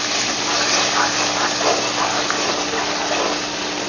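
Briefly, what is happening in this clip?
Diced white onion sizzling in a hot dark roux in an enamelled Dutch oven while a wooden spoon stirs it through. A few sharp knocks of the spoon against the pot stand out.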